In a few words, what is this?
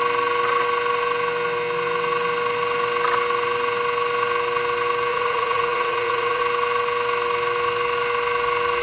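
milling machine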